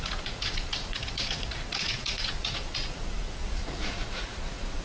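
Computer keyboard typing: a quick run of faint keystrokes over the first three seconds, thinning to a few scattered taps after.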